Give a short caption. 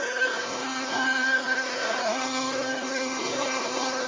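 The two 3.5 kW air-cooled spindles of a double-head CNC router whine at a steady high pitch while carving a pattern into a wood panel, over the hiss of the cutting. Lower hums come and go underneath.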